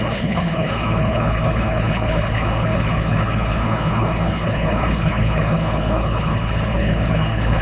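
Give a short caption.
JCB 3DX backhoe loader's diesel engine running steadily while its backhoe digs soil.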